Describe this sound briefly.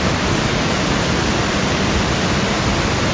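Steady rush of the Iguazú Falls, a dense, even noise of massive falling water with no pitch.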